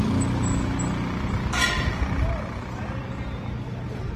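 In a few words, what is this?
vehicle engine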